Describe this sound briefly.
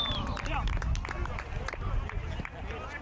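Footballers shouting and cheering as they celebrate a goal, with sharp claps and slaps and wind rumble on the microphone. A long whistle blast, most likely the referee's, tails off just after it begins.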